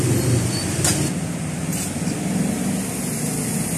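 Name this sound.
crane truck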